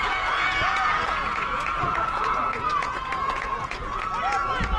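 Indistinct, overlapping voices of players and spectators calling out across an outdoor soccer field, with scattered sharp clicks.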